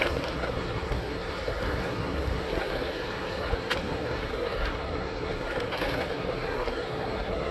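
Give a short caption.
Train car running along the track.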